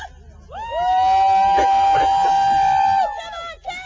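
Several voices join in one long, high, held cheer that starts about a second in and lasts about three seconds, the voices dropping out one after another near the end.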